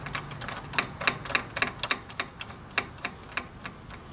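Irregular sharp metal clicks and taps, a few a second and getting fainter toward the end, as a nut and the steel brake band hardware of a walk-behind mower are fitted together by hand.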